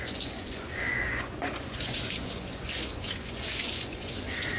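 Water poured from a plastic cup splashing and trickling over a motorcycle's metal rear mudguard, rinsing off the soap after scrubbing the rust.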